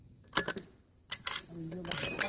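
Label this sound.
rifle bolt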